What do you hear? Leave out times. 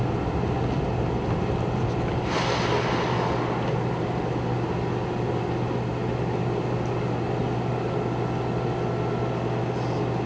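Steady low drone of a boat's engine running.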